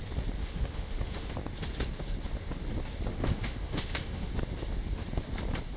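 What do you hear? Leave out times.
Moving passenger train heard from an open coach window: the wheels clatter over rail joints in a quick, uneven run of clicks over a steady low rumble.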